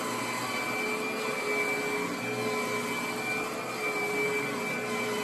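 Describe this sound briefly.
Upright vacuum cleaner running steadily as it is pushed over carpet: a constant motor whine over a rushing airflow.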